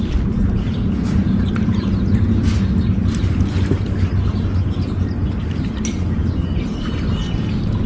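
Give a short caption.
Steady low hum of a bow-mounted electric trolling motor holding the bass boat along the bank, with small birds chirping now and then.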